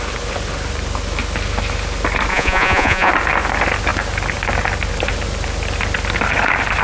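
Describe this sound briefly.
Footsteps scrambling over a pile of loose stones, the rocks crunching and clattering in two spells of dense crackling, with a pause between them. An old optical film soundtrack's steady hum and hiss lies under it.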